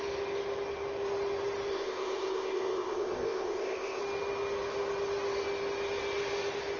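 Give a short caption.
Boeing 737 MAX 8's CFM LEAP-1B turbofans at taxi power as the jet taxis: a steady hum with a high whine over a rushing noise.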